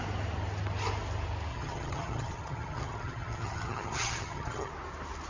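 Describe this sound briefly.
Outdoor ambience on a walk.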